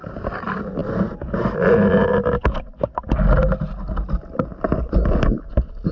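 Muffled underwater sound of water churning and bubbling around the camera, with repeated sharp knocks and heavy low thumps as the streambed is stirred up.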